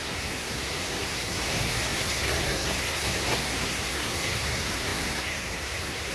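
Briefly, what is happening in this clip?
Steady rushing hiss of running water, starting suddenly out of silence.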